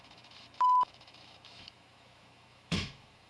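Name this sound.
censor bleep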